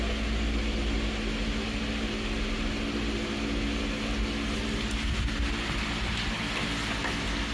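Photocopier running idle with a steady fan hum, and a few light clicks and taps about four and a half to six and a half seconds in as a puzzle piece is handled on the glass.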